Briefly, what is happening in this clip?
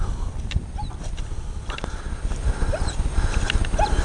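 Wind rumbling on a hand-held microphone outdoors, with scattered footstep and handling knocks on grass and a few faint, short rising chirps.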